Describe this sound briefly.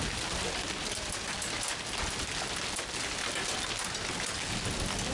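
Hail and heavy rain pelting down.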